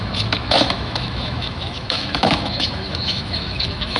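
Skateboard wheels rolling on a smooth stone floor, with several sharp wooden clacks of the board popping and landing; the loudest comes about two and a half seconds in, and a quick cluster near the end.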